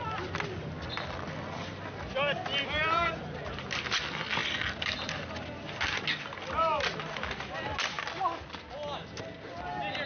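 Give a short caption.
Voices of street hockey players and onlookers talking and calling out, with a few sharp clacks.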